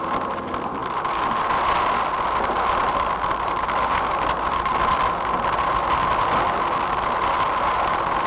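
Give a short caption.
A car driving through rain, heard from inside the cabin: a steady rush of road and engine noise with a steady hum, and many small taps of raindrops on the windscreen.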